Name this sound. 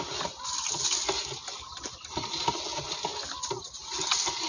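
pipe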